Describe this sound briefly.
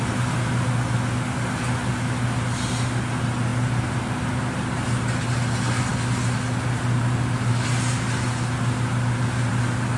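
Heavy diesel truck engine running steadily, with a few faint clanks of scrap metal now and then.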